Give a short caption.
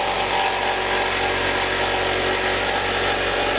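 Corded jigsaw running steadily as its blade saws through a thick solid-wood worktop.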